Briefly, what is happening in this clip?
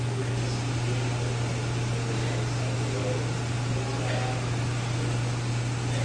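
Steady low hum of air-conditioning or ventilation in a small room, with an even hiss above it.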